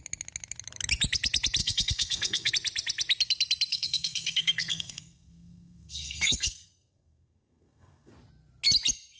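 Lovebird giving a long, rapid chattering trill of about ten notes a second for around five seconds, then three short, sharp chirps a couple of seconds apart.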